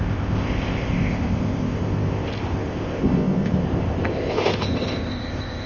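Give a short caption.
Street traffic with an electric trolley bus driving off through an intersection. After a sudden cut, another trolley bus pulls in close.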